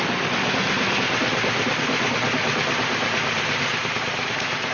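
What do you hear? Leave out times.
Helicopter running overhead, a loud, steady rotor and engine noise.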